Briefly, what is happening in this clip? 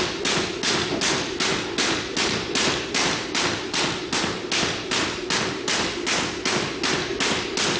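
Jump rope skipping on a wooden gym floor.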